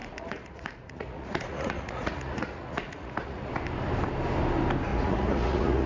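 Footsteps on station platform tiles, about three a second, then a steady low hum that builds from about three and a half seconds in: the running equipment of a waiting Mat '64 electric train, heard from its vestibule.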